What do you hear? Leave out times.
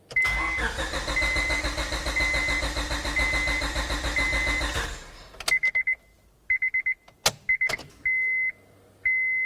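Honda Civic's engine cranked by the starter in three spells.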